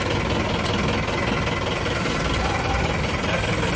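Vehicle engine running steadily with road noise, heard from inside the cab while driving.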